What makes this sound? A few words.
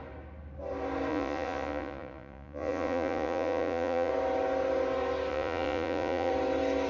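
train horn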